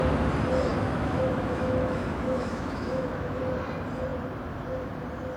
France, Ille, Emetteur de cris / Bird signal blaster - Emetteur de cris / Bird signal blaster
At the post office square, scaring bird calls blast from a loudspeaker, wanting to repel inviding starlings.
Ille-sur-Têt, France